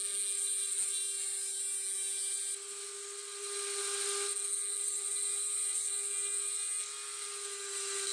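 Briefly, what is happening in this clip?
Dremel rotary tool on a flexible-shaft attachment running at a steady high whine while its bit grinds the corners of a metal airsoft gearbox shell, with a hissing grinding noise that comes and goes as the bit touches the metal.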